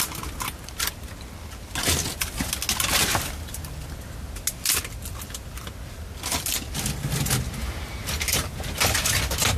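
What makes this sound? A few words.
clatter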